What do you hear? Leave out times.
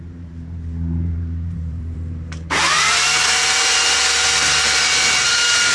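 Corded electric hedge trimmer running in three bursts, a steady high motor whine as it cuts through the hedge.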